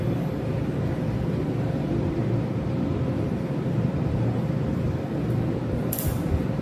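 Steady low machine hum with a faint constant tone, like a fan running, and a single short click near the end.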